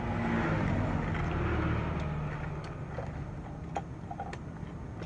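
A motor vehicle's engine running past, its low rumble swelling over the first couple of seconds and then fading. A few light clicks come near the end.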